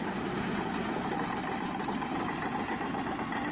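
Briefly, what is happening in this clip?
Shantui crawler bulldozer's diesel engine running steadily as the dozer pushes a heap of soil with its blade.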